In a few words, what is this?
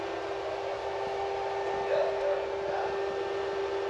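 machinery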